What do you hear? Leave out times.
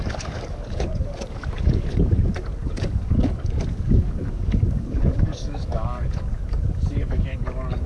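Wind buffeting the camera microphone in a steady low rumble.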